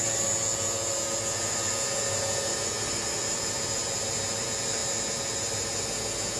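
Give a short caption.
Micro steel fiber cutting machine running steadily, with a continuous high-pitched whir.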